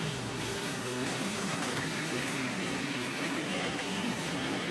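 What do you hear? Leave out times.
A train passing at close range, with a loud, steady rumble of wheels on rail that goes on without a break.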